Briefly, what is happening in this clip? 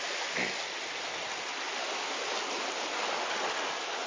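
Small sea waves washing and splashing against shoreline rocks: a steady rushing of surf.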